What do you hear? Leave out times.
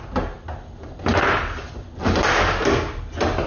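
Clear vinyl hose being pushed and pulled through a hole in a stainless-steel wall panel.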